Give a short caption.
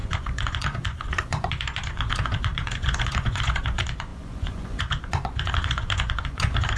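Typing on an Anne Pro mechanical keyboard with lubed Cherry MX Red switches and 62 g custom springs.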